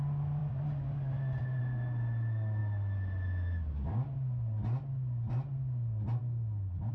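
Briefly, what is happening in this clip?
Racing car engine heard from inside the cockpit, running at steady high revs along a straight.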